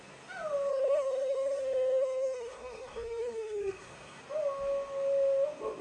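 German Shepherd howling at a hair dryer held toward its face. One long howl starts about half a second in, holds steady and then slides slowly down in pitch. A second, shorter howl comes near the end.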